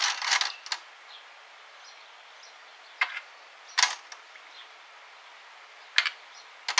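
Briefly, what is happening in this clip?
Brass .308 Winchester cases clinking as they are dropped by hand, a few at a time, into the wire basket of a water-filled Lyman Turbo Sonic 700 ultrasonic cleaner.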